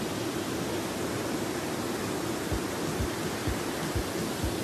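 Waterfall: a steady rush of water pouring over rocks into a pool. From about halfway through, soft low thuds come about twice a second.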